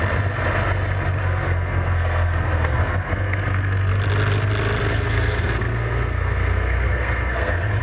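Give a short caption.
Motorcycle engine running steadily at cruising speed, with wind rushing over the microphone.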